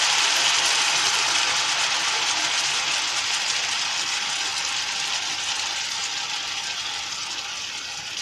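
Oil and butter sizzling in a frying pan under halved hard-boiled eggs as pureed tomatoes are poured in from a carton; the steady hiss dies down gradually.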